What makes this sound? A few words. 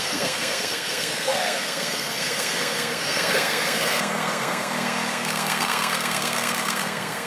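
inline skates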